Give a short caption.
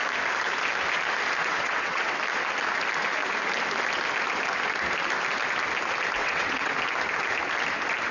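Concert audience applauding: many hands clapping in a dense, steady wash that holds at the same level throughout.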